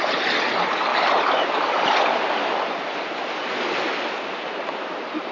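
Small sea waves washing and splashing over rock armour blocks, swelling for a moment about one to two seconds in, then settling to a steady wash.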